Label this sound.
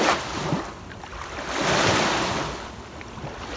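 waves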